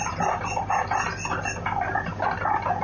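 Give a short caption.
Ballpoint pen scratching faintly on notebook paper during writing.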